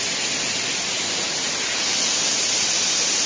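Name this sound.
waterfall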